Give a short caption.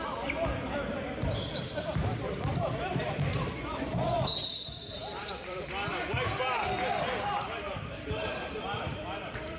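A basketball game in a gym: a ball bouncing on the hardwood court and players calling out, echoing in the large hall.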